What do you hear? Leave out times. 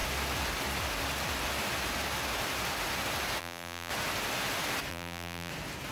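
Heavy rain pouring down and streaming off a roof's edge, a dense steady hiss.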